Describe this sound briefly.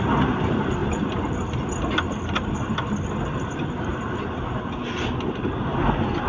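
Truck engine running as it drives slowly in traffic, heard from inside the cab, with scattered clicks and rattles.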